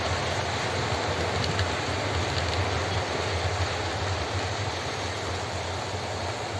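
OO gauge model trains, led by a model high speed train set, running on the track: a steady rolling rumble with a low motor hum that eases off slightly toward the end. The locomotive motor is fed by an H&M Duette voltage-controlled DC controller, which runs it smoothly with no stuttering.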